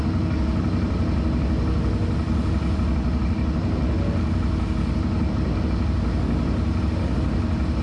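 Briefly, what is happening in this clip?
An ATV engine idling steadily, with an even drone that does not change in pitch or loudness.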